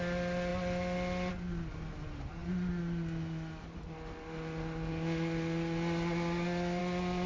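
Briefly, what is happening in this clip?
Spec Racer Ford's four-cylinder race engine at full throttle, its pitch climbing through the revs.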